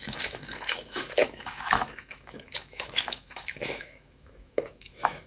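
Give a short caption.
Close-up eating sounds: a person biting and chewing spicy noodles and pan-fried dumplings, with irregular sharp crunchy clicks throughout.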